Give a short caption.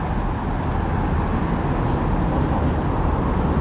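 Steady outdoor street noise.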